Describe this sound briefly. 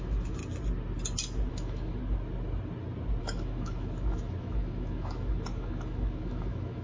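A few scattered light clinks and ticks of kitchenware against a stainless steel mixing bowl.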